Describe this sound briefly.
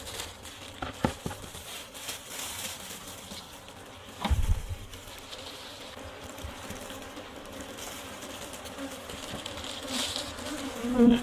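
Honey bees buzzing around an opened log hive as its comb is cut out.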